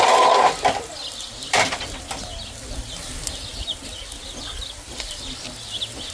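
A bird cooing once, for under a second, near the start. A sharp knock about one and a half seconds in, then faint high chirping of small birds.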